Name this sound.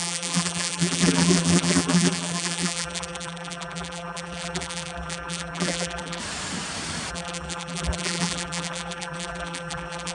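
squirrel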